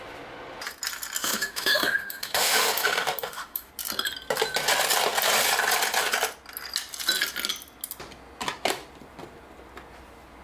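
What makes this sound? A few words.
dishes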